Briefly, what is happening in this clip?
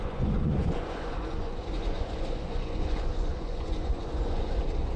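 Road bike on 25 mm Gatorskin tyres rolling over rough pavement: a steady rumble from the tyres and wind on the microphone, with scattered knocks and rattles from the bumps.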